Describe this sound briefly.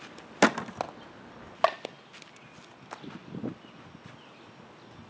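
A softball hit and caught in leather gloves during infield drills makes a series of sharp cracks, four of them loud.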